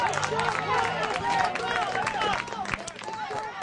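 Spectators' voices talking and calling out over one another, with scattered claps; the sound fades out near the end.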